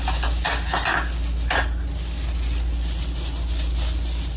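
Four short knocks and clinks of kitchenware, a utensil against bowls, within the first two seconds, then only a low steady background hum.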